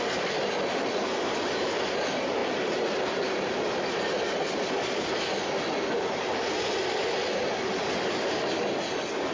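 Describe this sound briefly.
Freight cars rolling past on the mainline: a steady rumble and clatter of steel wheels on rail.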